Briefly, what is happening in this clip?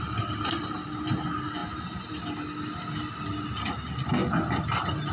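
Distant tracked hydraulic excavator at work.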